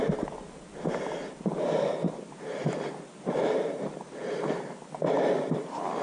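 A person breathing audibly close to the microphone, with breaths coming about every second or two, and short sharp clicks in between.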